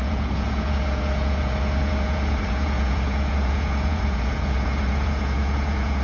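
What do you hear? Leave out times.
Diesel engines of a tracked excavator and a dump truck running steadily while dirt is loaded into the truck bed.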